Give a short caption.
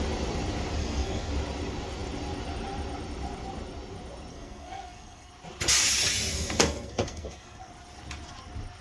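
Passenger train running on the rails, heard from a carriage window, with a steady rumble that fades as it slows into the station.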